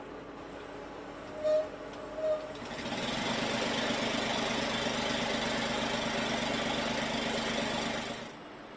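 Factory machinery at an automated engine assembly station: two short beeps, then a machine runs steadily for about five and a half seconds and cuts off abruptly, leaving a lower factory background.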